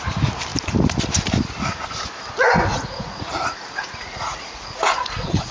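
Doberman puppies at play: one short bark about two and a half seconds in, the loudest sound, and a shorter yip near the end, among small knocks and rustling from their scuffling on the grass.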